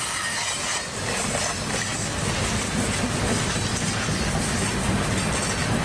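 Freight train of refrigerated boxcars rolling past close by, a steady loud rumble with the clatter of steel wheels over the rails, a little louder from about a second in.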